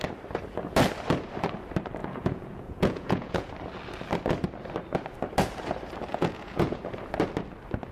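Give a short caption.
Many fireworks and firecrackers going off together in quick succession.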